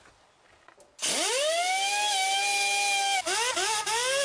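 Handheld pneumatic tool on an air hose, working the oil pan bolts of a GM 4.3L V6. It spins up with a rising whine, runs steady for about two seconds and cuts out. It then spins up again in a few quick steps and runs on to the end.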